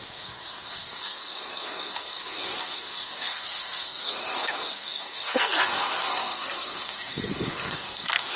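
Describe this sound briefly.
A steady, high-pitched chorus of insects chirring.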